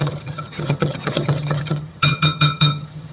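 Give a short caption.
Wire whisk stirring flour in a glass mixing bowl, its wires ticking and scraping against the glass.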